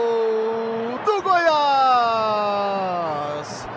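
Radio football commentator's drawn-out goal cry, "gooool", held as one long shouted note. About a second in it breaks and starts again as a second long held shout that slides slowly down in pitch and fades.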